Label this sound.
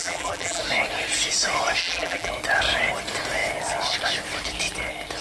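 whisper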